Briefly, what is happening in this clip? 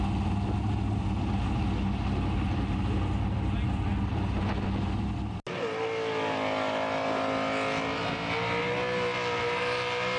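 A burnout car's carburetted engine heard up close from on board.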